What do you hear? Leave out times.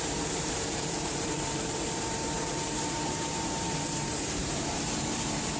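SCR Comp SCR50M rotary screw air compressor running: a steady mechanical hum with a constant whine and an airy hiss over it.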